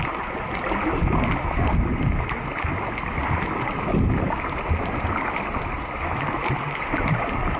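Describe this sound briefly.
Muffled underwater water noise heard through a GoPro's waterproof housing: low rushing and sloshing that swells and fades in irregular surges, with occasional knocks.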